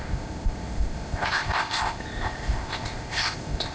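Small scissors snipping flat plastic lanyard (scoubidou) strings: several faint, sharp snips, the clearest between about one and a half and two seconds in.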